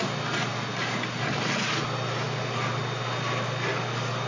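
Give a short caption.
Hands folding and pressing raw pizza dough over string-cheese sticks to form a cheese-stuffed crust.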